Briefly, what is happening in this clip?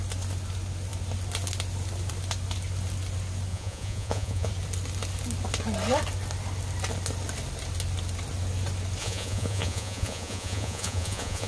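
Wood fire in a clay stove crackling and popping under whole catfish sizzling on a wire grill, with many scattered sharp pops over a steady low hum.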